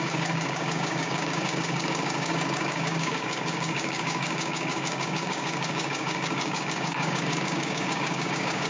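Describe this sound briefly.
Juki LU-562 walking-foot (unison feed) industrial sewing machine stitching through four layers of denim.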